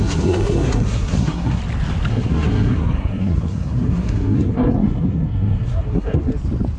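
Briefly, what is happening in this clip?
Wind buffeting the action-camera microphone over choppy open water, a steady low rumble with crackling gusts, with water lapping around the boat.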